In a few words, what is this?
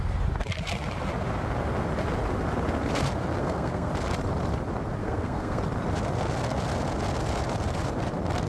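wind noise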